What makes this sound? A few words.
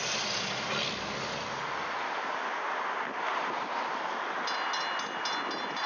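crossing bell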